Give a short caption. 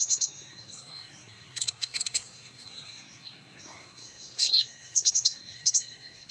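Sunbird ('kolibri ninja') singing a chatty run of very short, sharp, high chirps and trills in quick clusters, with short pauses between. A faint steady high whine runs underneath.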